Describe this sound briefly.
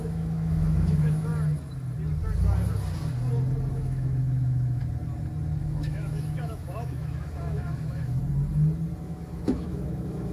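Off-road rock crawler's engine working under load as it climbs a steep rock ledge, revving up and easing off again and again. Voices of onlookers are heard over it.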